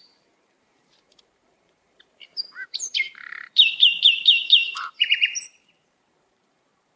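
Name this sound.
songbird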